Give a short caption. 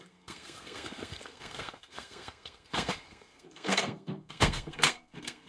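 Handling noise from unpacking a small steel tent wood stove: a nylon carry bag rustling, with irregular metal clinks and knocks as the stove is lifted out and its folded legs and wire-ringed pins are worked loose.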